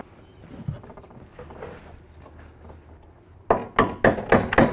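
Hammer striking a screwdriver in quick, light, ringing taps, about four or five a second, from about three and a half seconds in. They drive the sheet-steel case clamps off the edge of a 1962–64 Ford Galaxie heater box. Before that there is only faint handling rustle.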